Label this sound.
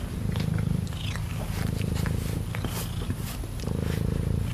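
cat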